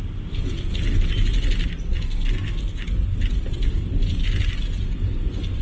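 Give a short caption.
Car cabin noise while driving in town traffic: a steady low rumble of engine and tyres.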